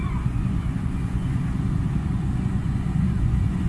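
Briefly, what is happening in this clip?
Steady low rumble of wind and harbour machinery noise.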